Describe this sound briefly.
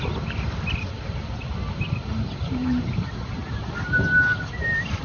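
Birds calling outdoors.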